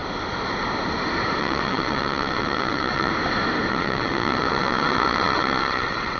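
Shallow ocean surf washing in over wet sand and around bare feet: a rush of water that swells for a few seconds, is loudest around four and a half to five and a half seconds in, then recedes near the end.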